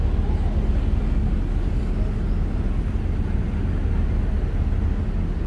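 Busy city road traffic: a steady rumble of passing cars and engines, with a low engine hum from a nearby vehicle that fades about one and a half seconds in.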